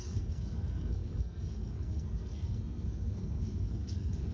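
Airbus A320 heard from inside the cabin as it rolls out on the runway after touchdown: a loud, steady low rumble of the wheels and engines, ground spoilers up.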